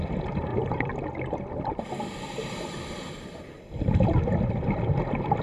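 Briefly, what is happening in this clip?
Scuba diver breathing through a regulator underwater.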